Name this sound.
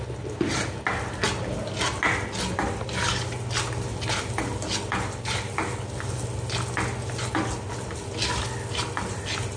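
stirring pan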